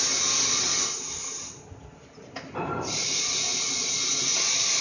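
Boring bar of a cylinder boring machine cutting an engine block's cylinder bore: a loud, steady, high-pitched hissing cut. It drops away for about a second near the middle, with a single click, then comes back.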